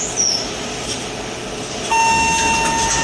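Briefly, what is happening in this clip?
Elevator car arriving at the landing.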